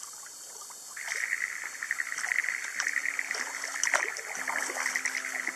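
Kayak paddle strokes dipping and splashing in calm water, with drips running off the blades. About a second in, a steady high buzz and low held tones start up beneath them.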